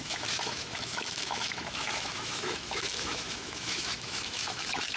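A dog lapping water from a stainless steel bowl: quick, irregular wet slurps and splashes.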